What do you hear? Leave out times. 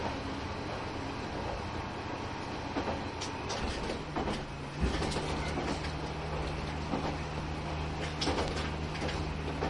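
Diesel railcar under way, heard from inside the car: the engine runs with a steady low hum while the wheels click over rail joints.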